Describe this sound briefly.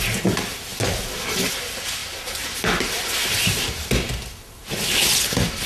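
A dancer's body and lead-covered gloves and shoes knocking and scraping on the floor as he rolls and crawls.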